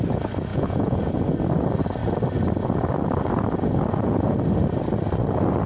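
Wind rushing over the microphone of a moving vehicle, mixed with road and engine noise: a loud, steady rush with most of its weight in the low end.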